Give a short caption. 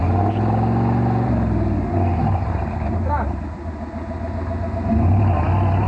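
Mud-bogging Jeep's engine revving hard, over and over, as its oversized tyres spin and churn in deep mud. The Jeep is stuck and not moving.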